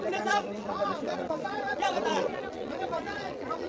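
Several voices talking and calling out over one another, with crowd chatter behind them.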